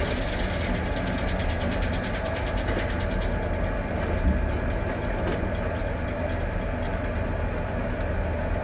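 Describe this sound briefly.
Foley Belsaw circular sawmill with a 52-inch blade, driven by a Ford 4000 three-cylinder diesel tractor running steadily, with the blade hissing through a pine cant.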